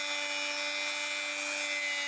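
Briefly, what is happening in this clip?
Abrasive block rubbed by hand in back-and-forth strokes against a brass Zippo lighter case held in a vise.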